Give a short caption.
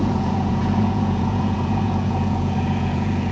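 An engine running steadily, a low, even hum that does not change.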